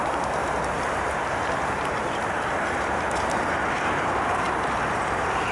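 Camp stove burning under a cooking pot: a steady rushing hiss with a few faint crackles from the fire.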